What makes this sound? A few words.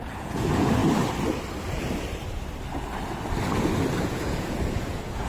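waves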